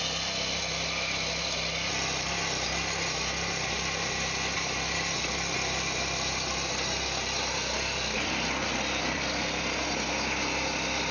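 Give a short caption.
Small air-cooled single-cylinder petrol engine of a 7 HP walk-behind power tiller running steadily while its rotary tines till grassy soil. The engine note shifts in pitch a couple of times.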